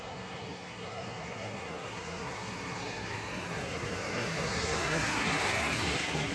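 A motor vehicle's engine running and growing louder as it approaches, passing close by about five and a half seconds in. The sound cuts off abruptly near the end.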